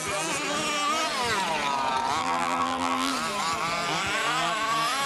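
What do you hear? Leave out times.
Several large-scale RC off-road buggies' small two-stroke petrol engines revving and easing off as they race, their overlapping pitches sweeping up and down.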